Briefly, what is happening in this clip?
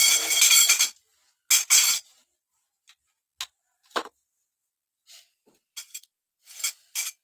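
Thin metal tubes and plastic connectors of a shoe rack rubbing, scraping and clicking as the parts are pushed together.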